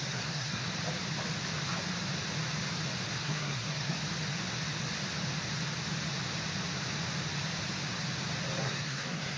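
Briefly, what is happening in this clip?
Steady rush of river water, an even noise with no breaks.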